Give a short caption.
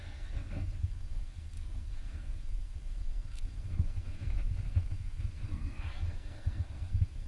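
Irregular low thumps and rumble picked up by a head-mounted action camera as a climber moves up the rock face, with a couple of faint clicks.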